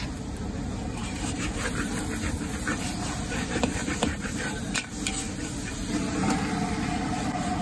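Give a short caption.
Metal spatula scraping and clinking against a steel wok as noodles are stir-fried, over a steady low rumble.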